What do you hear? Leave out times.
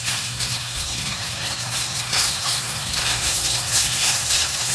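Diced chicken breast frying in oil in a nonstick wok, a crackling sizzle that builds steadily louder as the pieces are stirred with a spatula.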